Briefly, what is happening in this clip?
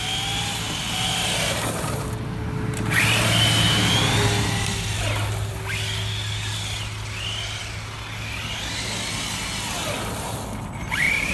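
Traxxas Slash 4x4 RC car's electric motor whining, its pitch rising sharply each time the car accelerates and falling as it lets off, over and over in quick bursts.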